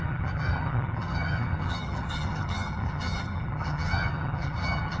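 A flock of geese honking as they fly overhead: a run of short, repeated honks, two or three a second, over a steady low rumble.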